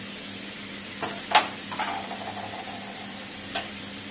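A spoon clinks against the spice bowls and the kadai a few times, the loudest clink near one and a half seconds in, followed by a short ringing. Another light clink comes near the end. Under it runs the steady low hiss of masala frying in the pan on the gas stove.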